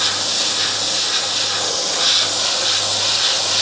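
Airbrush hissing steadily as it sprays paint for shading, with a brief louder puff about two seconds in.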